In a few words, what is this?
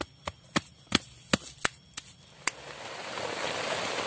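chopping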